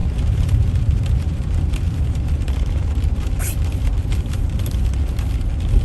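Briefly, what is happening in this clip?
Car driving: a steady low rumble of engine and road.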